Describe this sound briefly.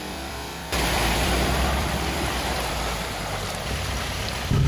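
Ford Ranger ute driving through muddy water: tyres splashing and churning through the mud with the engine running.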